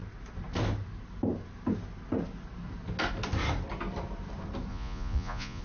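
A wooden interior door being handled and opened: a sharp click about a second in, then several thuds and knocks.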